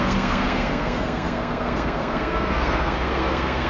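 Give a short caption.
Road vehicle noise.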